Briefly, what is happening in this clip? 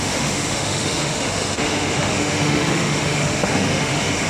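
Hydraulic metal-swarf briquetting press and its hydraulic power unit running, a dense, steady machine din with a low hum.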